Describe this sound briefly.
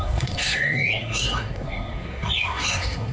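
Many high-pitched animal calls, chirps and squawks one after another, several of them rising in pitch.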